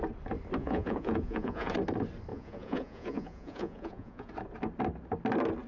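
Irregular clicks, knocks and rattles of hard plastic as a Mk3 Ford Focus ST's tail light housing is worked backwards off its clips, with one louder knock near the end.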